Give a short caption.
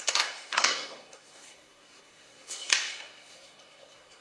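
Sheets of printer paper rustling and sliding over a wooden tabletop as they are laid out and lined up by hand, in several short rustles.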